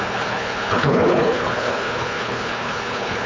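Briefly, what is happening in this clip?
Compact equipment diesel engines running steadily while a track loader presses the excavator's arm down to lift its track.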